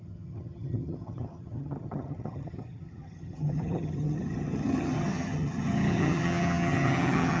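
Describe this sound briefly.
Off-road pickup truck engine revving hard as the truck drives and climbs through dune sand, its pitch repeatedly rising and falling in three long bursts with brief lulls between.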